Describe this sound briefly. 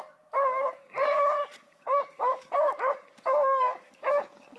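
Beagle baying on a scent trail.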